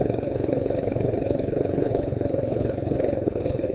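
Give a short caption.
Mini bike's small engine running steadily while being ridden through snow.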